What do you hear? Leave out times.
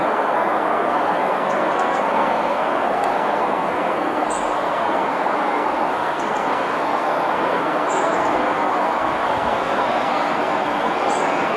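Two-cylinder BR Standard Class 7 'Britannia' steam locomotive 70000 working hard as it climbs a gradient at a crawl, hauling a train, heard from a distance as a steady exhaust and running sound.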